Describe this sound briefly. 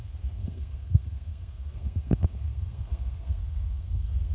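Low, steady rumble inside a car's cabin as it drives slowly over a rough gravel road, with a few sharp knocks as the car jolts over bumps.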